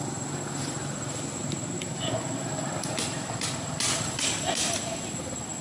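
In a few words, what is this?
clicks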